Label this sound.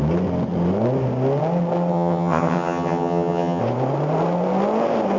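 car engine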